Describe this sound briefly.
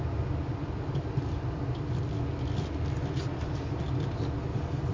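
A steady low rumble of a running motor or engine.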